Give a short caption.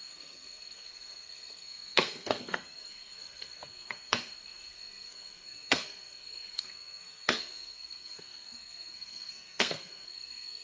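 A blade chopping into wood: about a dozen sharp, irregular knocks in two loose clusters, the work of splitting out dry inner wood for fire tinder.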